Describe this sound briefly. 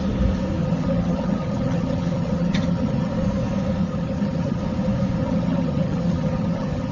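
A steady mechanical hum with a constant low drone runs under a faint hiss of jilapi frying in a wide pan of hot oil. A few light clicks sound now and then.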